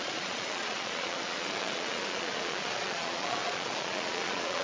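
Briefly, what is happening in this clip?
Steady, even rushing noise with a murmur of voices in it, the hubbub of a crowded hall.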